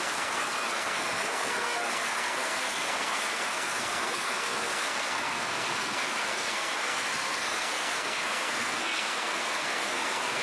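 Paris Métro MP05 rubber-tyred train running through a tunnel, heard from the cab: a steady, loud rolling noise of the train in motion.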